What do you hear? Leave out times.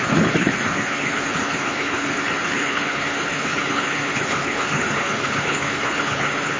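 Hyundai wheel loader's diesel engine idling steadily.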